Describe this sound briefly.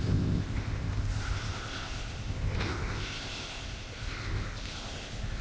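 Wind buffeting the microphone over the wash of waves.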